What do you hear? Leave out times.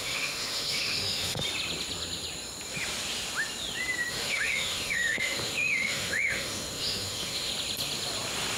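Outdoor ambience of many short chirping bird calls and a few fast trills over a steady high insect drone.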